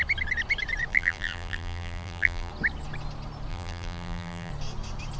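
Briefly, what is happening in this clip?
Small birds chirping and twittering in quick high calls across three short clips, broken by two brief cuts to silence.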